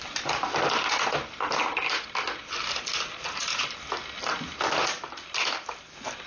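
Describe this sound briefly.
A dog pawing and nosing at a plastic Nina Ottosson treat puzzle: irregular clattering and knocking of the plastic board and its bone-shaped pegs, with a few short pauses.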